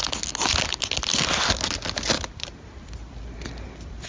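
Foil wrapper of a Pokémon card booster pack crinkling and tearing as it is pulled open, for about two and a half seconds, then only a few faint taps.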